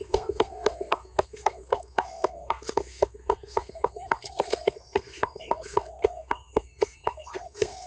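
Quick series of sharp knocks, about three to four a second, with short low tonal sounds between them.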